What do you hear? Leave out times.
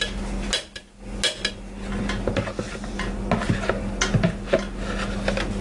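A spatula scraping and knocking against a stoneware crock-pot insert as soft liquid-soap paste is worked into hot water, giving a run of irregular sharp taps over low scraping.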